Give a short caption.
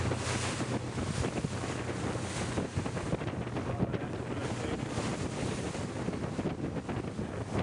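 Wind buffeting the microphone in gusts on a boat at sea, over water noise and a steady low hum from the vessel's engine.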